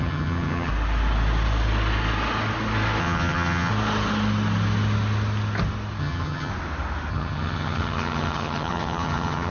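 A car running with a low, steady engine hum that fades out about six and a half seconds in. A single sharp knock about five and a half seconds in is a car door being shut.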